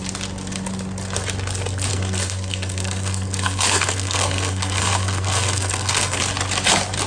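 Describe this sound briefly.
Crinkly plastic wrapping on a pack of posters rustling and crackling as it is opened by hand.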